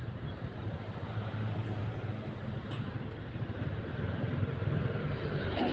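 Motorcycle running in slow traffic, heard from the rider's seat: a steady low engine drone over road noise that grows a little stronger about one and a half seconds in and again near the end.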